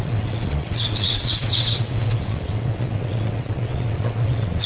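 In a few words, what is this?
bird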